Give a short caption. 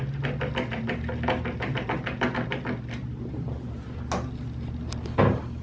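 Screwdriver turning the adjustment screws on a cabinet door's concealed hinge to close the gap between the doors.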